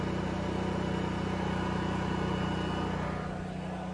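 Honda GX340 single-cylinder four-stroke engine driving a Tsurumi generator, running steadily at full speed with its idle control switched off and running smoothly. It grows fainter a little after three seconds in.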